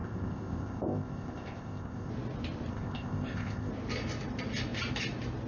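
Glass bottle and shot glasses handled on a wooden table: one dull knock about a second in, then a run of light glassy clinks and taps over the last three seconds.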